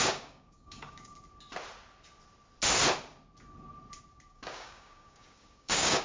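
Three loud rifle shots from a .223 AR-style rifle fired from a bench rest, about three seconds apart, each with a short echo, with fainter cracks in between.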